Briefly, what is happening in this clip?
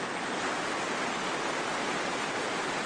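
Loud, steady rush of a waterfall pouring into the whitewater rapids of a mountain river.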